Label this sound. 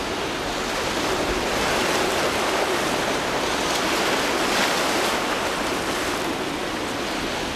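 wind and surf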